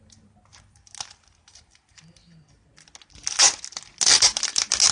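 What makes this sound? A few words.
plastic sheet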